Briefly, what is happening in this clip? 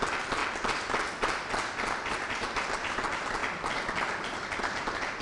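Audience applauding with many hand claps.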